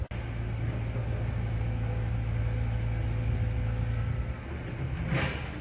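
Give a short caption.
Heavy construction machinery's diesel engine running steadily with a low hum, and a few short knocks over it.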